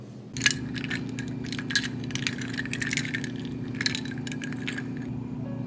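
Spoon stirring iced coffee in a glass mug, with the ice cubes and the spoon clinking against the glass in quick, uneven strikes. The clinking starts about half a second in.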